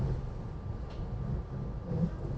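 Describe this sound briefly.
SEPTA Regional Rail passenger car running on the track, heard from inside the car as a steady low rumble.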